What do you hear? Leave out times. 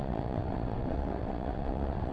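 An MBTA Red Line subway car heard from inside while it is moving.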